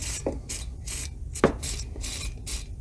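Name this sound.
penetrating oil application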